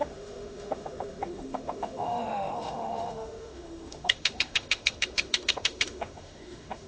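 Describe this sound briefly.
Rooster clucking in short calls.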